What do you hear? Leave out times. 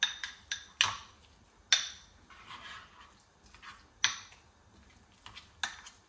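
A fork stirring a thick spinach and cream cheese mixture in a bowl: irregular scrapes and sharp clicks of the fork against the bowl, in uneven strokes with short pauses.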